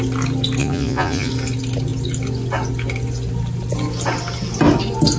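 Dark wort poured in a thin stream from a glass measuring cup onto a bed of grain in a mesh strainer, trickling and dripping through into the pot as the grain is sparged. A steady low hum runs underneath, and two sharp knocks come near the end.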